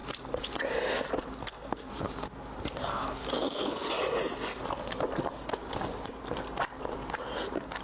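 Close-miked biting and chewing of a chunk of crisp-skinned pork: wet mouth sounds with many short crackles and clicks throughout.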